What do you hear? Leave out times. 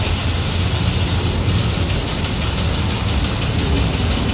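BMW E36 engine idling steadily while steam hisses out of its overheated cooling system near the radiator and expansion tank, a sign of boiling coolant.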